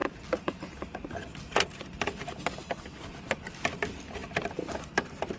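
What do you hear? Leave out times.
Hands working among plastic parts and wiring in a van's engine bay behind the headlight: irregular light clicks, knocks and rustles of plastic and cable being handled and pushed into place.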